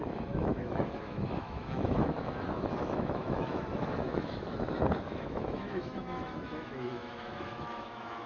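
Radio-controlled model warbirds flying overhead, their propeller engines droning. In the second half this settles into a steady engine note with several tones; the first half is rougher and broken by knocks.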